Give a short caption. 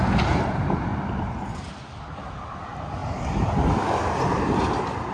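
Interstate highway traffic, mostly semi trucks, passing one after another, each swelling and fading with tyre and engine noise.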